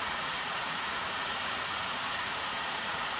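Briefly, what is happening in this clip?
Steam hissing steadily from the stationary LMS Jubilee class 4-6-0 steam locomotive No. 45596 Bahamas.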